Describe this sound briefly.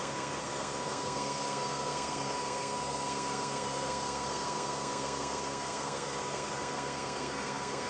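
Ground support equipment running beside a parked F-16: a steady machine hum with a high, constant whine.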